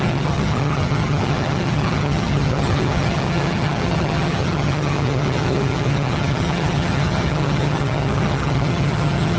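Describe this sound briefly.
Crane truck's engine running steadily, powering its knuckle-boom crane, as an even low drone with a faint steady whine above it.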